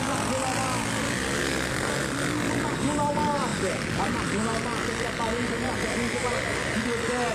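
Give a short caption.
Several trail dirt bikes' engines running and revving continuously as they race around a dirt track, mixed with voices.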